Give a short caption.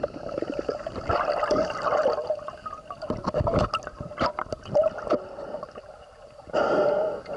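Underwater sound picked up by a submerged camera: water gurgling and rushing around the housing as it is moved through the lake.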